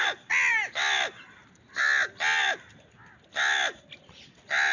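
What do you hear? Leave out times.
House crows cawing: about a dozen harsh caws, singly and in quick pairs.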